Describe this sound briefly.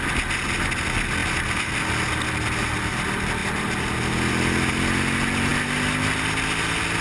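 Motorcycle engine running at speed.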